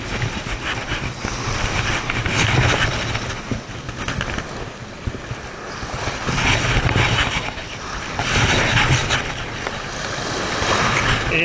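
Small surf waves washing in at the shoreline, with wind rumbling on the microphone in gusts and two sharp clicks, about two and a half and six and a half seconds in.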